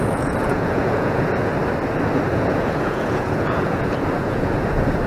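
Steady noise of wind and river water at a rocky shore, with wind rumbling on the microphone.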